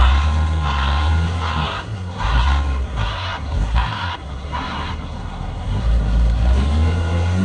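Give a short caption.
Caterpillar 966H wheel loader's six-cylinder diesel engine revving up and down as the machine manoeuvres.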